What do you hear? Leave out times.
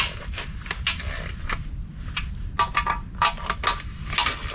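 Wrench clicking and metal clinking while bolts are tightened down on a BMW N54 aluminium engine block's main bearing bedplate, irregular sharp clicks over a low steady hum.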